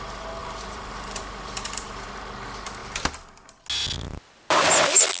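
The soundtrack's last notes fade out, then a logo-sting glitch effect comes in: a low hit followed by short bursts of harsh static that cut in and out abruptly, one carrying a high rising whine.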